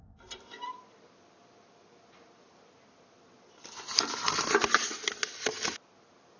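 A dense burst of rustling and crackling, full of small clicks, lasting about two seconds from a little past the middle and cutting off abruptly. A few faint clicks and a short tone come about a second in.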